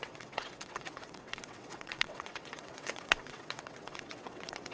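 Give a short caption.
Fire crackling: a dense, irregular run of sharp pops and snaps over a soft hiss.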